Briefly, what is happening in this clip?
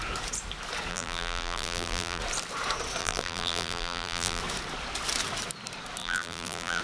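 Short animal or bird calls over a busy outdoor background.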